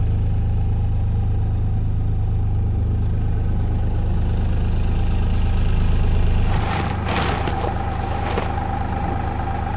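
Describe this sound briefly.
Tractor engine running steadily.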